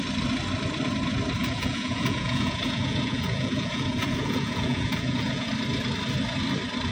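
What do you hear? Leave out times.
Tractor-driven groundnut thresher running steadily under load: the tractor engine and the thresher drum hum evenly as groundnut vines are fed in.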